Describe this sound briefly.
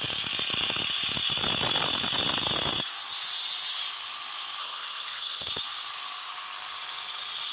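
Electric angle grinder cutting a groove into the grinding stone of a flour mill (atta chakki): a steady high motor whine throughout.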